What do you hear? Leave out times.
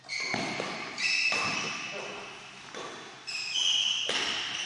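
Badminton doubles rally on an indoor court: sharp racket strikes on the shuttlecock at irregular intervals, mixed with high squeaks of court shoes on the floor.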